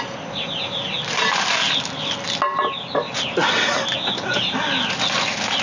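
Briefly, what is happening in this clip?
Broken plastic pieces of a collapsed stool and iron weight plates being handled and shifted, with rustling, clattering bursts and one sharp knock with a short ringing note. Birds chirp throughout.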